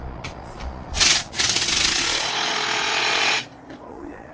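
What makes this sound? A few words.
power wrench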